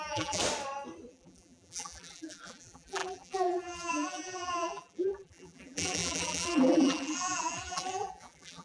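A teething baby fussing and crying in several drawn-out, high-pitched whines. A short clatter of clicks comes about six seconds in.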